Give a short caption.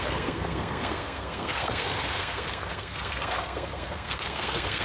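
Sea water rushing and splashing along the hull of a Beneteau Oceanis 41 sailing yacht under way, with repeated splashes as waves break against the side.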